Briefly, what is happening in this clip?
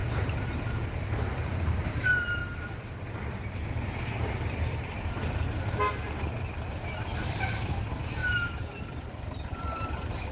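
Truck and minivan engines running low as they drive up off a ferry ramp.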